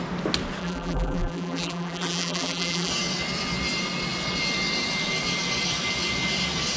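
A small electric screwdriver motor whines steadily for about five seconds, starting about two seconds in, as it drives screws in an FPV drone's frame. Before it come a few light clicks of the tool against the frame.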